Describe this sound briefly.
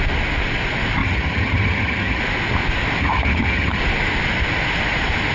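Steady rush of a nearby rocky river flowing over stones, heard as an even hiss.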